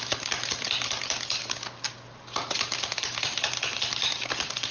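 Tarot deck being shuffled by hand: quick, irregular clicking and flicking of cards, with a brief pause about two seconds in.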